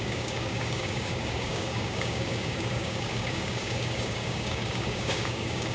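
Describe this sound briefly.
Vegetables frying in a pan on a gas stove: a steady sizzle over a constant low hum, with a few faint clicks.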